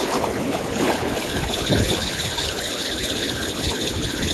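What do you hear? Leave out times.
Seawater sloshing and splashing against the concrete blocks of a breakwater, with the faint whir of a spinning reel being wound in.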